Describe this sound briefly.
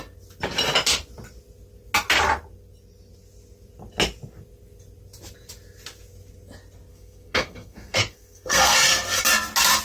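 Clatter of a stainless frying pan and kitchen utensils while eggs are served onto toast.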